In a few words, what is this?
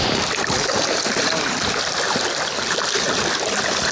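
waves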